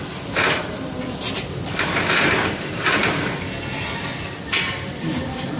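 Steel wire rope running over a pulley sheave as it is hauled, giving several short scraping rasps, the longest about two seconds in.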